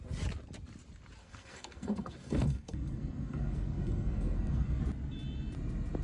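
A couple of thumps, then the steady low rumble of a small car driving on a city road, heard from inside the cabin. A brief faint high beep sounds about halfway through the driving.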